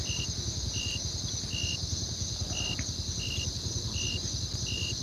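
Evening insect chorus: crickets keep up a steady high-pitched shrilling, with a short chirp repeating about every three-quarters of a second over a low rumble.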